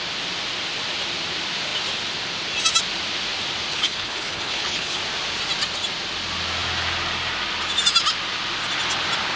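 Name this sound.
goat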